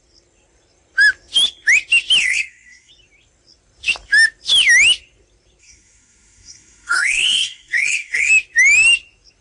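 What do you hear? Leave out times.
A man whistling bird-call imitations through his cupped hands.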